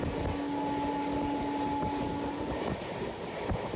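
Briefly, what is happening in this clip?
Train running at speed, heard from aboard: a steady rumble of steel wheels on rail with the clickety-clack of wheels passing over rail joints.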